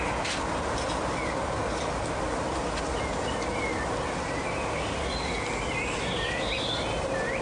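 Small songbirds twittering: scattered short chirps that grow busier in the second half, over a steady outdoor background hiss with a faint hum.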